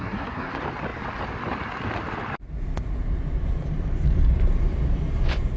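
Road noise of a moving car heard from inside: a steady rush of wind and tyres, then, after a sudden cut about two and a half seconds in, a lower steady rumble with a few short ticks.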